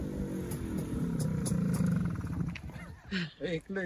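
MZ TS 250/1's single-cylinder two-stroke engine running as the motorcycle rolls up and slows, its pitch falling during the first second and then holding low, dropping away about three seconds in when a man's voice takes over.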